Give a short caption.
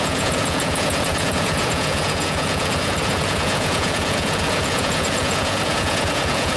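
Several single-cylinder two-stroke semi-diesel tractor engines, Lanz Bulldog types among them, running together at once, their overlapping exhaust beats making a steady, dense chugging.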